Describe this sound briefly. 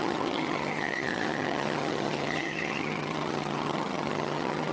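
Go-kart engines running and revving as karts lap an indoor track, a steady loud din inside a large hall.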